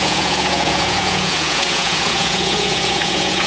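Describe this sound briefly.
Off-road army truck engine revving up and down as it drives through a flooded stream, with water splashing and churning around its big tyres.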